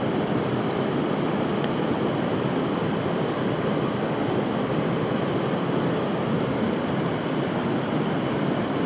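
Steady rush of a mountain river flowing over rocks, an even wash of water noise with no change in level.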